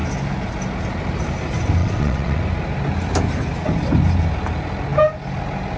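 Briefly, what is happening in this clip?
Vehicle engine running steadily.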